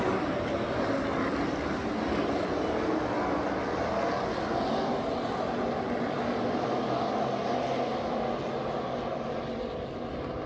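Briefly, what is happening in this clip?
A field of USRA stock cars racing on a dirt oval, many V8 engines running at once in a loud, continuous drone, their pitches wavering as the cars circle.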